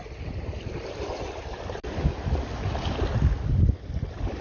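Small waves lapping on a pebble shore, with wind gusting on the microphone in low rumbles.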